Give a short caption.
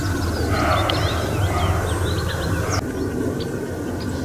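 Roe deer barking: three barks.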